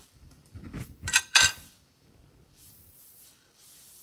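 Noodles stirred in a pot with wooden chopsticks, then two sharp clacks of the chopsticks against the pot about one and a half seconds in.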